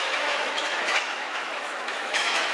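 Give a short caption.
Ice hockey game in an arena: a din of spectators' and players' voices and shouts, cut through by repeated sharp knocks and thuds of sticks, puck and boards.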